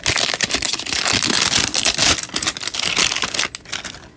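Plastic wrapping on a blind-box toy package crinkling and crackling as it is handled and unwrapped, a dense run of quick crackles that dies down near the end.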